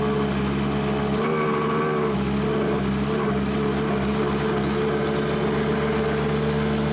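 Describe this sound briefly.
Diesel engine of a Hyundai Robex wheeled excavator running steadily under work.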